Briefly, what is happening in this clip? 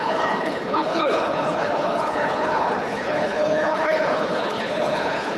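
Indistinct voices and calls echoing in a large sports hall over steady crowd chatter.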